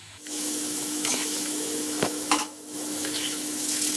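Chana dal (split Bengal gram) deep-frying in hot ghee, sizzling steadily, with a few light clicks of a metal mesh strainer as the dal is lifted out. The sizzle dips briefly near the start and again about two-thirds of the way through, over a faint steady hum.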